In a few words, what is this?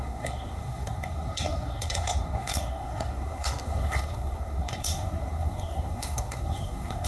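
wrench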